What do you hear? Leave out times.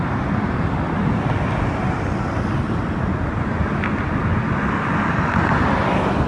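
Steady hum of road traffic.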